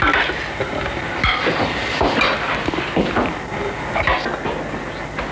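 Cutlery clinking and scraping against a plate or bowl: a handful of separate light clinks spread over a few seconds, over a faint steady hiss.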